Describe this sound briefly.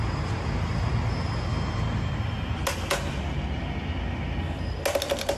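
Steady low rumble of the parking-garage landing.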